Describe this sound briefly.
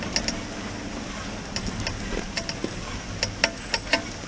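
Off-road 4x4 moving slowly on a rocky mountain trail, heard faintly as a low rumble with scattered, irregular clicks and ticks.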